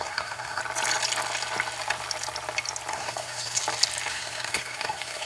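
Small whole fish frying in hot vegetable oil in a pan: a steady sizzle scattered with small crackles and pops.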